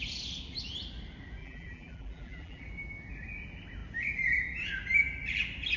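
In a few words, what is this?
songbird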